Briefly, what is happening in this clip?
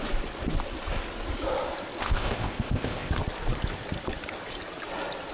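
Scrambling on wet rock: irregular scuffs and knocks of boots and gloved hands on stone and rustling gear, with low thumps against the microphone, over a steady rushing background.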